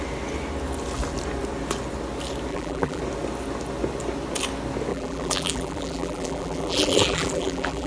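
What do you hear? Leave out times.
Close-up chewing and mouth sounds of a man eating rice and chicken by hand, with many short sharp clicks and smacks scattered through.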